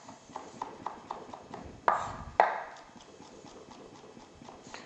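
Chef's knife knocking on a wooden cutting board as it slices bell peppers into julienne strips: a run of light, quick taps, then two louder knocks about half a second apart, then fainter taps.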